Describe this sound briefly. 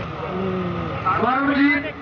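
Tractor diesel engines pulling at full throttle against each other in a tug-of-war.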